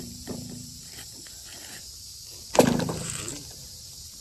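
Two hollow knocks from a white PVC pipe being shifted on concrete, each with a brief low ringing tone; the second, nearly three seconds in, is the louder. Crickets chirring steadily and faintly behind.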